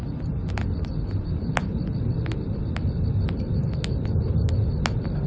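Steady ambient background: a low rumble with a faint, even high hiss, broken by scattered sharp ticks at irregular intervals, about two or three a second.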